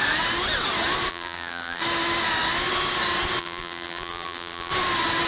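FPV drone's motors and propellers whining loudly in flight, the pitch wavering up and down with the throttle.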